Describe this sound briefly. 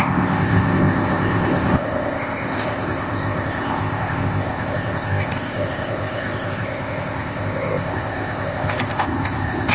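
Engine of a small articulated loader running under work, its pitch rising and falling now and then as it pushes and lifts.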